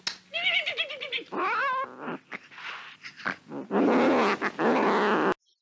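A cat meowing several times in short calls that bend up and down, then letting out a loud, harsh yowl for a second and a half that cuts off suddenly.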